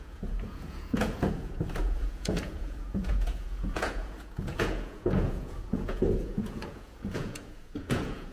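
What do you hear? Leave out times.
Footsteps on wooden stairs and floors at a walking pace.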